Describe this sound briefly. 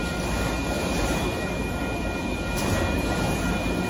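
Union Pacific freight train of autorack cars rolling steadily past at close range: a continuous rumble and clatter of steel wheels on the rails, with a few steady high tones over it.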